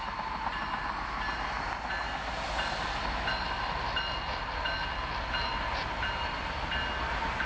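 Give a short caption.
Norfolk Southern diesel locomotives, among them GE ES44AC 8099, running and rumbling steadily as they move slowly through the yard.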